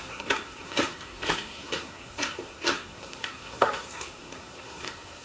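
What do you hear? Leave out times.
Eating by hand from a ceramic plate: scattered clicks and taps of fingers and food against the plate, mixed with chewing.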